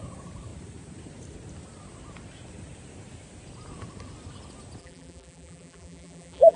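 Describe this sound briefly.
Spotted dove cooing.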